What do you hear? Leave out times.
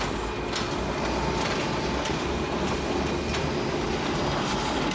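Konica Minolta bizhub C658 colour copier running a print job.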